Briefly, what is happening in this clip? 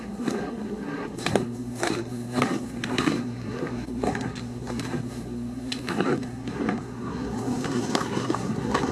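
Close-up biting and crunching of dry, white, powdery chunks: many crisp crunches in irregular succession, over a faint steady hum.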